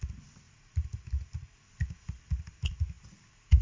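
Computer keyboard keystrokes: a password being typed in quick uneven clusters of dull key knocks, with one louder keystroke near the end.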